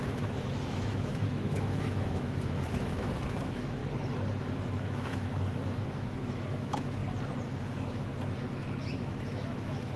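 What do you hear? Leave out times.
Steady low motor hum, with a few faint, high bird chirps and scattered clicks.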